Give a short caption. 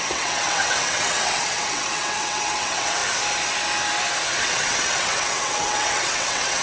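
Vytronix 3-in-1 stick vacuum cleaner switching on and running steadily with a constant motor whine, its floor head pushed over a hard floor sucking up scraps of paper.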